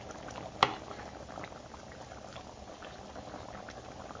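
Oxtail gravy boiling in a pan: a steady bubbling with small pops, and one sharp click about a second in.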